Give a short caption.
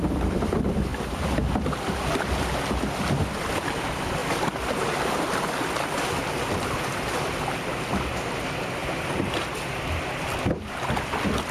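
Water rushing along a log flume's trough under a riding log, with wind buffeting the microphone.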